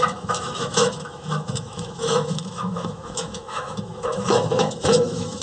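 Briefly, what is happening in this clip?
Handling noise from a phone camera being repositioned by hand: fingers rubbing, scraping and tapping on it in an irregular run of clicks and knocks.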